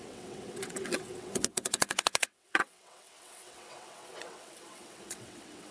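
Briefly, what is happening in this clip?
Ball-peen hammer tapping a steel part of a folding machete against a cast-iron bench vise.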